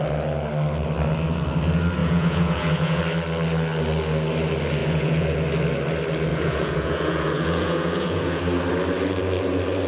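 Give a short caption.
Several speedway motorcycles racing, their 500 cc single-cylinder methanol engines running hard, the engine pitch rising and falling as the bikes go round the track.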